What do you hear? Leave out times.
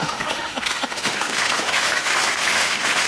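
Studio audience applauding after a joke.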